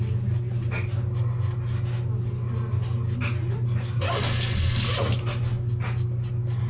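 Vikings Blade double-edge safety razor scraping through lathered stubble in short strokes, with a steady low hum underneath. About four seconds in, a tap runs for about a second as the blade is rinsed.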